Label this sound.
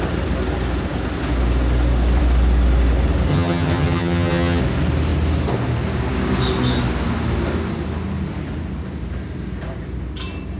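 traffic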